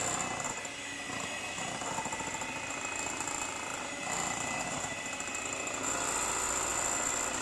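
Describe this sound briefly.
Electric hand mixer running steadily, its beaters whirring through creamed butter and sugar in a glass bowl as eggs are beaten in one at a time.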